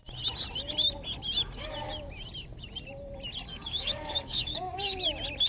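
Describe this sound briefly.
A crowd of ducklings peeping continuously in quick, high-pitched chirps as they swim in a tub of water.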